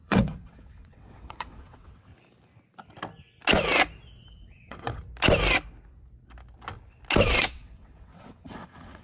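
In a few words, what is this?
nailing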